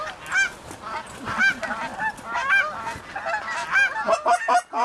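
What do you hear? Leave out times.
A flock of geese honking, many calls overlapping.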